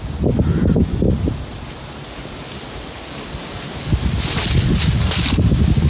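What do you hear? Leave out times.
A low-flying geological survey plane passing overhead.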